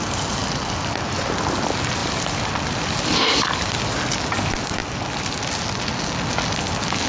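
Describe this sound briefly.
Onions and bacon frying in butter in a steel pan over wood embers.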